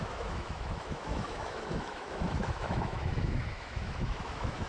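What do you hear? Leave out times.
Strong wind buffeting the microphone in irregular gusts, over small waves washing against shoreline rocks.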